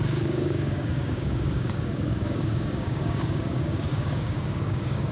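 Steady low drone of a motor vehicle engine running, with no clear rise or fall.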